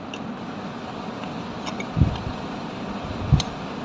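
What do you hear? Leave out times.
Small metal clicks and dull knocks from hand tools and a bolt being handled on a 12 V starter motor's end housing, over a steady background hum.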